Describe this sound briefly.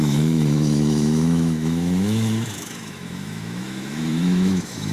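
Ford Escort estate's engine revving hard while the car spins doughnuts on grass.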